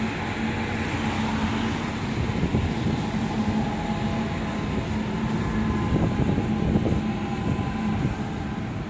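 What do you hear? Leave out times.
Pacific National NR class diesel-electric freight locomotives (GE Cv40-9i) running past under power, with a steady low engine hum over rumbling noise.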